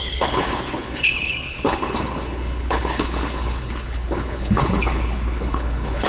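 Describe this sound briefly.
Tennis rally on an indoor hard court: sharp racket strikes and ball bounces at uneven intervals, mixed with brief high squeaks of sneakers on the court surface.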